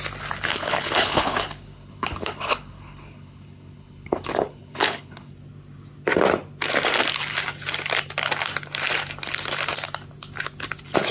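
Clear plastic bags of small metal and plastic construction-kit parts crinkling as they are picked up and handled. There is a quieter stretch in the middle with a couple of sharp clicks, then dense crinkling again from a little past halfway.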